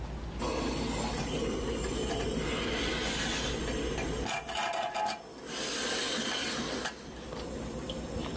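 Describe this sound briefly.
Thick slurry sloshing and squelching around a person in a waterproof suit who is moving and sinking in it, with the suit's fabric rubbing.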